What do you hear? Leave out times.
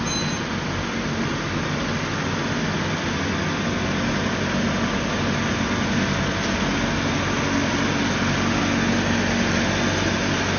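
Tracked combine harvester's diesel engine running steadily at a constant speed.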